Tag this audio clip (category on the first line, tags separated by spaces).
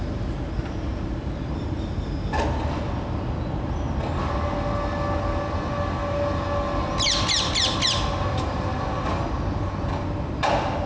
Soundscapes > Urban
istituto-svizzero Italie morning ambiance swift crane italia Roma construction birds rooftop field-recording crows parrot parakeet seagull cityscape